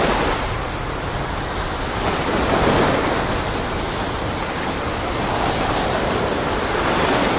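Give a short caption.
Ocean waves washing onto a beach.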